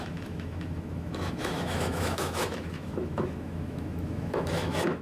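A Glock field knife sawing through the tape and cardboard of a shipping box: a rasping scrape in several strokes, with two sharp clicks near the end.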